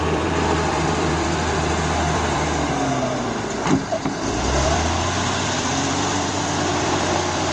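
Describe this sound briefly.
Caterpillar D6G crawler bulldozer's six-cylinder diesel running steadily under load as it pushes earth, with a high squeal that wavers in pitch.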